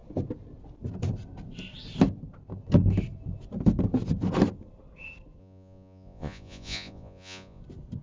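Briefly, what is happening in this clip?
The plastic rear access panel of a twin-tub washing machine being unfastened and pulled off by hand: scattered clicks and knocks.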